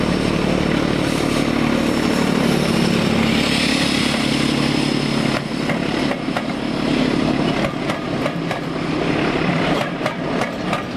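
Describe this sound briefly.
Class 14 diesel-hydraulic locomotive D9551, with its Paxman Ventura engine working hard, approaching with a passenger train.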